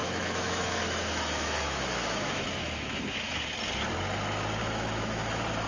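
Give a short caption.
Engine of a tracked crawler carrier running steadily under a full load of rice sacks.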